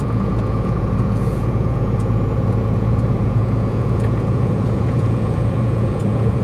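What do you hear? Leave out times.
Truck's diesel engine droning with road noise, heard from inside the cab while driving.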